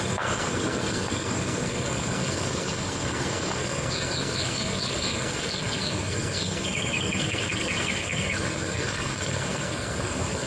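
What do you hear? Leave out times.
Outdoor ambience of birds and insects: a steady high insect drone underneath.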